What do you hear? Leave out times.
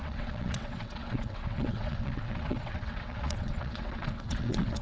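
Mountain bike rolling over a gravel dirt road, with a steady low rumble of wind and tyre noise on the microphone and frequent sharp clicks and rattles from the bike over the stones.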